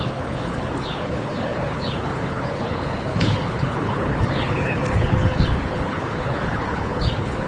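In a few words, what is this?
bird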